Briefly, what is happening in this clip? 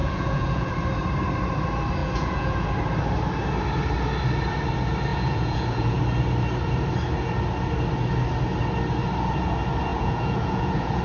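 Dubai Metro train running at speed, heard from inside the carriage: a steady low rumble with a steady higher whine over it.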